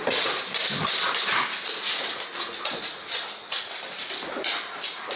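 Alaskan malamutes, two adults and a puppy, playing rough on a wooden floor: a fast, irregular run of scuffles, claw clicks and short breathy huffs.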